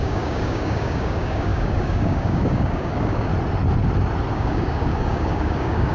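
Wind buffeting the microphone over the steady wash of rough ocean surf breaking on a sand beach.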